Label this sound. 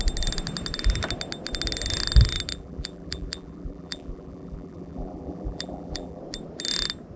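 fishing reel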